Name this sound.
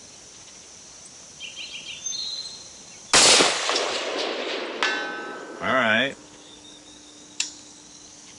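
rifle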